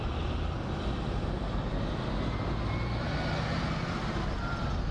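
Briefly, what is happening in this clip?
City bus engines running in heavy street traffic.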